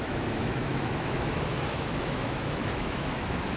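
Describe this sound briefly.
Steady rushing roar of creek water and falls in the gorge below the trail.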